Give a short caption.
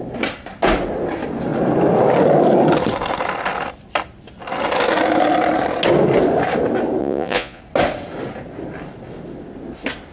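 Skateboard wheels rolling on an asphalt driveway in repeated runs that swell and fade, broken by sharp clacks of the board striking the pavement and the wooden box as tricks are tried.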